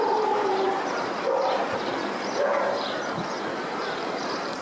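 A dog barking: one longer drawn-out call at the start, then three short barks spaced a second or so apart.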